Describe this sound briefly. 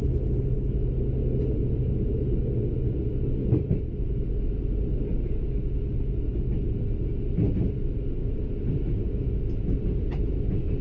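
Lint 41 diesel railcar running, heard from inside the driver's cab: a steady low rumble with a fixed hum, and irregular clicks and knocks as the wheels run over rail joints and switches.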